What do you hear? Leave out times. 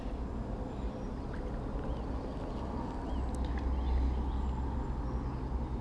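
Outdoor background at a lakeside.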